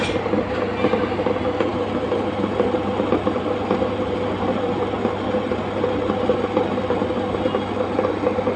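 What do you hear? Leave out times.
Water at a rolling boil in a steel pot, bubbling and crackling steadily over a low, even hum.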